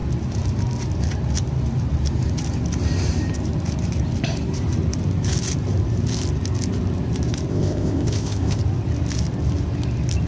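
Three-strand rope being handled and its strands tucked by hand for a back splice: scattered faint rustles, creaks and small clicks of fibre against fibre and fingers. Under it runs a steady low rumble.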